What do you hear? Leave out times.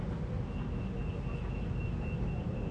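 Steady low hum inside an MRT Yellow Line monorail car (Bombardier Innovia Monorail 300) standing at a station.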